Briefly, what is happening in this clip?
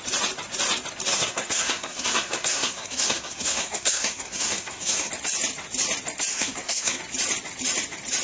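Old Ruston Hornsby stationary diesel engine running steadily under load, driving a flour chakki through flat belts.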